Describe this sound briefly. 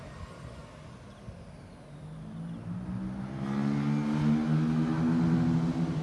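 Engine noise swelling to a peak and fading away, with a low hum under a rushing noise.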